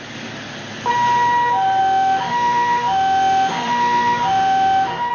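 Japanese ambulance's two-tone 'pee-poh' siren, alternating a high and a lower tone about every two-thirds of a second. It starts about a second in, after a short stretch of vehicle noise.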